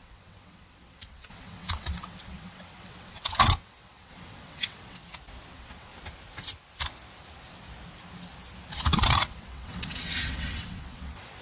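Hands working the end of a coaxial antenna cable: scattered small clicks and taps, with a few louder short scrapes and foil crinkling around three and a half seconds in and again from about eight and a half to ten and a half seconds in, as the cable is cut and its foil shield is folded back.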